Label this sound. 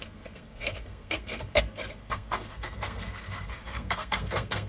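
brush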